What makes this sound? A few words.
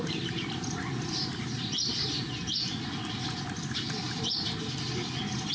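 puppy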